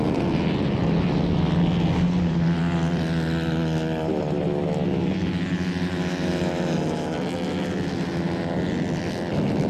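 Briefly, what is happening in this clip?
Several 150 cc kayak-class racing karts running hard on a dirt track, their small engines buzzing at high revs. The pitch rises and falls repeatedly as the karts accelerate out of corners and lift off.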